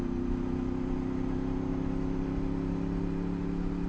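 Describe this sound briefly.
Motorcycle engine running under way.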